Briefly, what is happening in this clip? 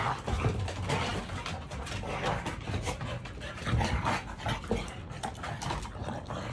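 Two dogs wrestling and play-fighting, with irregular bursts of barking and growling.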